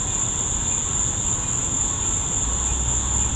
Soundscapes > Urban
Southern Alabama Golf Course at night. Next to an apartment complex with passing, distant traffic. Frogs, insects, crickets.